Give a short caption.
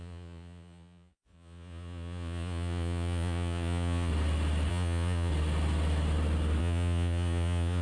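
Cessna 152 Aerobat's four-cylinder engine and propeller droning steadily, heard inside the cockpit.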